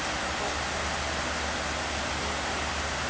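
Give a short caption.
Steady hum and hiss of a room air conditioner running, with a strong low hum underneath, unchanging throughout.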